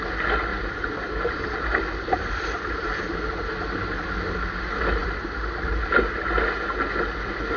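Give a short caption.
A sailboat's hull rushing through waves under sail: continuous water and wind noise with a deep steady rumble, broken now and then by brief sharp slaps of water.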